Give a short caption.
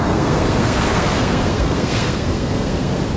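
Ocean surf breaking on a beach, with wind buffeting the microphone.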